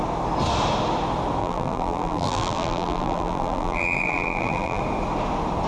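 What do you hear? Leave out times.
Indoor ice-rink ambience with a steady hum.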